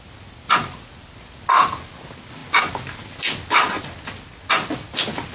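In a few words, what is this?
mouth sounds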